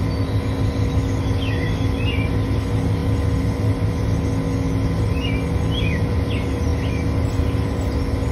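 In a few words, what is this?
bird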